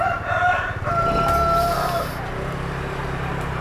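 A rooster crowing once: a short opening note, then one long held note that ends a little past two seconds in.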